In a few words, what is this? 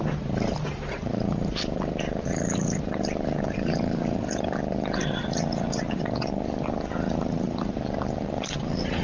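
cat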